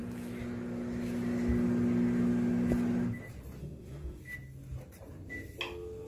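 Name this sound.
phone keypad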